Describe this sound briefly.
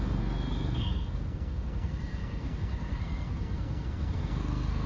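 Road traffic noise.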